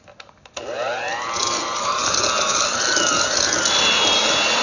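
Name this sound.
hand mixer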